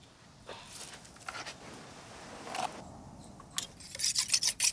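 Light rustling and handling as a piece of raw beef is lifted from a wicker basket onto a wooden board. Near the end, a fast rhythmic scraping starts, about five strokes a second, louder than anything before it.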